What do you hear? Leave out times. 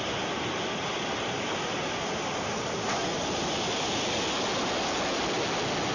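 Jet engines of MiG-21-type delta-wing fighters on the takeoff roll.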